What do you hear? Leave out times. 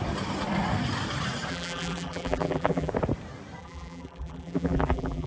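Seven Dwarfs Mine Train roller coaster running fast through its curves, with the wheels rumbling and clattering on the steel track and wind buffeting the microphone.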